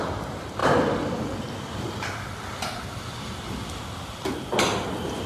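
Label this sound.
banging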